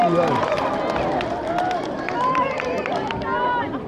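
Players and spectators at a school rugby match calling and shouting, loudest at the start, with a few sharp single claps in the middle.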